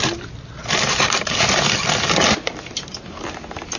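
Plastic water bottles pulled from a shrink-wrapped case: the plastic film and bottles crinkle for about a second and a half, with sharp clicks and knocks as they are handled. Fainter rustles and ticks follow as the bottles are set in a bucket.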